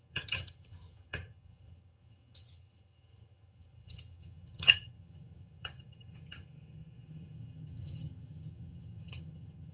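Dungeness crab shell being cracked and picked apart by hand: scattered sharp cracks and clicks, about ten in all, the loudest about four and a half seconds in, over a faint low hum.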